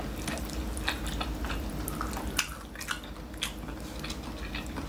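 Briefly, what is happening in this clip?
Eating sounds of black bean noodles: chopsticks clicking against a glass plate.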